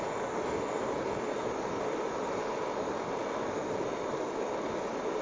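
Jeweller's soldering torch flame hissing steadily as it heats the joint of a sterling silver wire ring, bringing medium solder up to flow.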